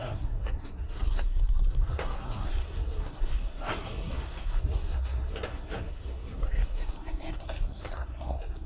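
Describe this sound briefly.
Indistinct talk between the two boats' crews over a steady low rumble, with a few sharp knocks scattered through.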